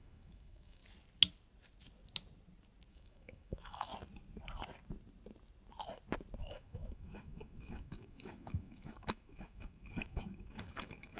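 Close-up chewing of a lamington, a sponge cake coated in chocolate icing and shredded coconut: soft crunching with many small clicks, starting about a second in with one sharp, loud click.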